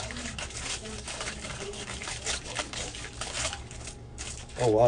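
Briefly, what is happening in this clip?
Plastic wrapper of a trading-card pack crinkling as it is handled and worked open.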